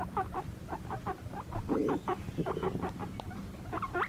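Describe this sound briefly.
Guinea pig chutting while exploring.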